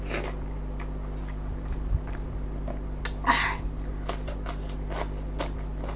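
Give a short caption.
A person chewing and biting food close to the microphone: irregular small wet clicks and smacks.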